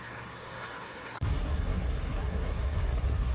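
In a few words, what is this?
car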